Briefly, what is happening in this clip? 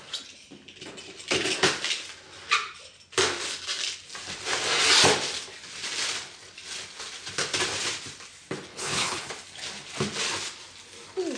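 Packaging being handled while a cardboard shipping box is unpacked: clear plastic bags and paper wrapping crinkling and rustling, with frequent knocks and clinks of the items inside.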